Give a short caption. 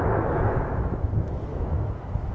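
Rocket engine of a SpaceX reusable test rocket firing at liftoff, played from a video over a hall's loudspeakers.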